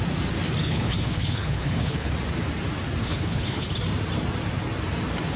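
Steady wind rumble on the microphone, with a few faint, short high-pitched chirps scattered through it.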